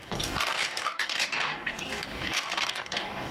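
Mussel shells clattering against one another and a stainless steel bowl as the washed, opened mussels are lifted out of a strainer by the handful: a dense, irregular run of clicks and rattles.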